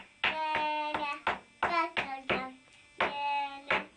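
Young child singing a tune in short held notes, with a sharp hand clap at the start of each note, about nine claps in steady rhythm.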